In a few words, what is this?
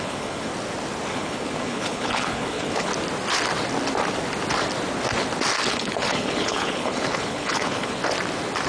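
footsteps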